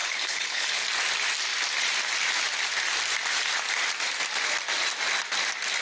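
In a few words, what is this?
audience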